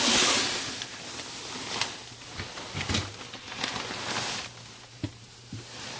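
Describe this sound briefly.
Rustling and handling noise from someone moving about and groping around inside a cramped attic space.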